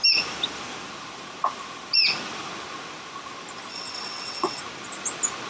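Chestnut teal duckling peeping: two loud, high-pitched peeps about two seconds apart.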